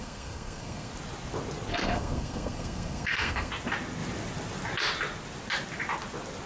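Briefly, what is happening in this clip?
Water splashing and light clicks at a bathroom sink.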